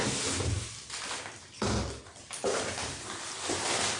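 Cardboard box flaps being pulled open and plastic air-cushion packing bags rustling and crinkling as they are handled, with a sudden thump of cardboard about two seconds in.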